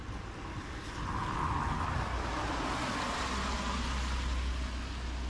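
A road vehicle passing close by on a city street. Its sound swells about a second in, its pitch drops as it goes past, and it fades out near the end.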